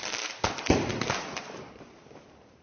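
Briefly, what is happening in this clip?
Diwali firecrackers and aerial fireworks going off, with repeated sharp bangs and bursts of crackling.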